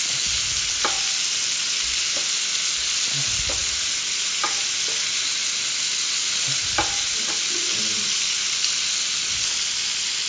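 Shrimp frying in a pan with a steady sizzle, while a spatula flips them, scraping and giving a handful of light knocks against the pan.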